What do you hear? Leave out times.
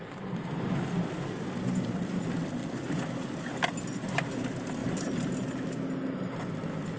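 Car driving on a wet, rough dirt road, heard from inside the cabin.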